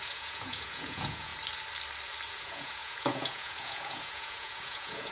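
Chopped onions, green chillies and curry leaves sizzling in hot oil in a frying pan: a steady high hiss, with one light knock about three seconds in.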